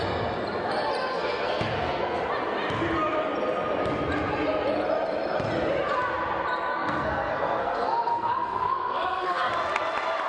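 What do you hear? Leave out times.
Basketball game sounds in a large sports hall: a ball bouncing on the hardwood floor in repeated thuds, with players' voices calling out over it.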